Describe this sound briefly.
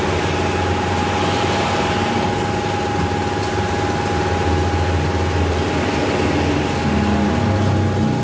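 Steady mechanical hum of tyre-shop machinery, with a few light clicks while a worn car tyre is worked on its rim on a tyre-changing machine.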